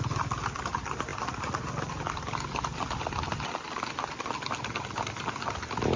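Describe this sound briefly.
Horses' hooves clattering on asphalt in a rapid, even rhythm.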